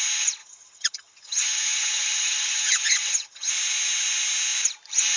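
Benchtop mill's spindle motor running with a steady high-pitched whine, in four stretches broken by short gaps, with a few light clicks.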